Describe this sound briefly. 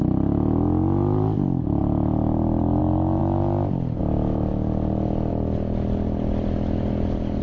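Venom Ghost Chopper 250 engine pulling away under acceleration.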